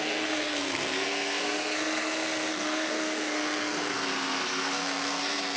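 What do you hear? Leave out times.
Mud truck's engine running hard at high revs while ploughing through a mud bog pit.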